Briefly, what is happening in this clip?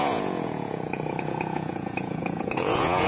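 Two-stroke chainsaw with a long bar cutting into the trunk of a big mahogany tree.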